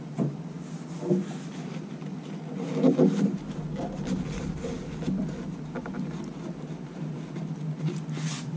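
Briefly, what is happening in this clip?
Scattered light clicks and taps.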